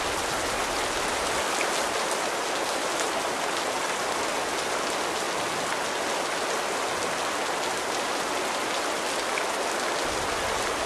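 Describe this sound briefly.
Steady rain falling, an even hiss of many drops.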